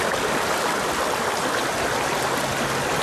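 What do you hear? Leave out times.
Shallow river water rushing steadily over a cobble bed and small riffles, a continuous even rush with light burbling.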